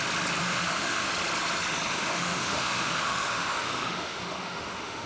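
Food processor motor running steadily as oil is drizzled down its feed tube to emulsify a mustard-and-oil sauce, easing off in level about four seconds in. The mixture is not taking well, which the chef puts down to the small quantity in the bowl.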